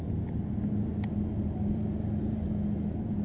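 Eurocopter EC225 Super Puma helicopter approaching in flight: a loud, steady low drone of its main rotor and twin turboshaft engines.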